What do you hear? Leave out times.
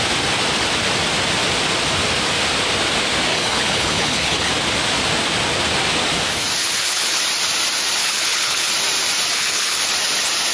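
A wide waterfall cascading over many thin rock ledges: a steady, loud rush of falling water.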